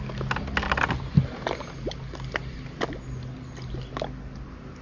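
Scattered light clicks and taps from fishing tackle and a small boat being handled, over a faint steady low hum.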